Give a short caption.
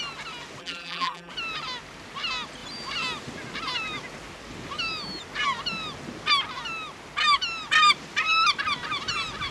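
Caspian terns calling: a few sharp clicks.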